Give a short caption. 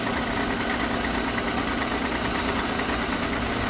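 Power sanding in the workshop: a wooden knife handle pressed against a spinning abrasive wheel on a bench grinder, the grinding noise starting and stopping as the wood is put to the wheel and lifted away.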